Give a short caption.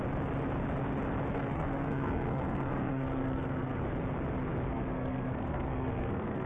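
Electric motor and propeller of a Dynam T-28 Trojan RC model plane running at a steady pitch in flight, under loud wind rushing over the onboard microphone.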